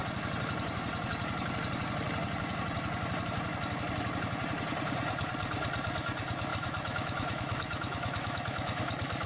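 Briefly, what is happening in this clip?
Two-wheel hand tractor's diesel engine running steadily while tilling a flooded rice paddy.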